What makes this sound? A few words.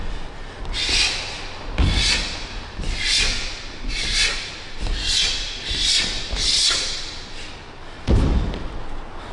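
thuds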